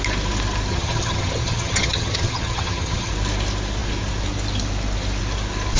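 Steady electrical hum and hiss of a trail camera's microphone with a faint steady whine, broken by a few faint clicks, then a sudden loud rush of noise near the end that fades away.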